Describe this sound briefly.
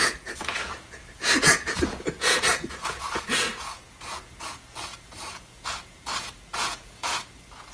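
Scissor blades dabbing and scraping black paint onto a stretched canvas: a run of short, irregular scratchy strokes.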